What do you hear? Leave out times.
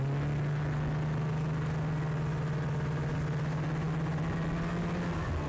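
Snowmobile engine running loud and close, its pitch rising and falling several times as the throttle is opened and eased off.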